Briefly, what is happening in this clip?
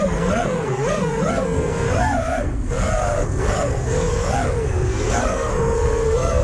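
Brushless motors and propellers of an ImpulseRC Apex freestyle quadcopter whining, the pitch swooping up and down over and over as the throttle is punched and eased, over low wind rush on the onboard microphone.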